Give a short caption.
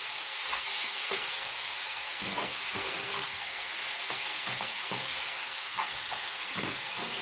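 Chopped vegetables sizzling steadily in a non-stick frying pan while a utensil stirs them, with short clicks and scrapes against the pan now and then.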